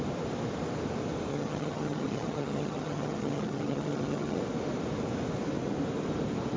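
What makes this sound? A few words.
railbus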